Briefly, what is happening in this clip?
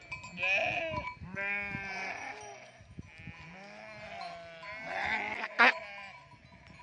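Large flock of sheep and goats bleating, many wavering calls overlapping one after another.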